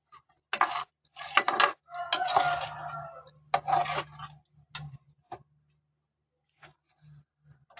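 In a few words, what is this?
rooster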